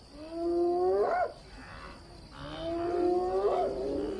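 Spotted hyena whooping: two long calls, each held low and then rising sharply in pitch at the end, with a third beginning near the end. The hyena is calling its clan for support against intruders at a kill.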